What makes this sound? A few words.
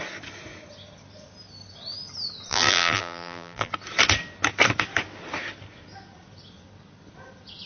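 air rifle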